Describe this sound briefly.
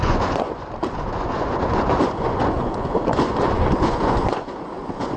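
New Year fireworks salvos going off across the city in repeated pops and cracks, over the steady rolling noise of fat-bike tyres on packed snow and ice.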